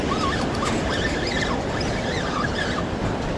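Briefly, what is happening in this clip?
Steady rush of whitewater churning below a dam spillway, with scattered short clicks and scrapes close to the microphone.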